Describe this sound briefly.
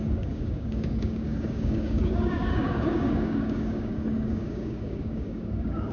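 Indoor sports-hall ambience: a steady low hum over a rumble.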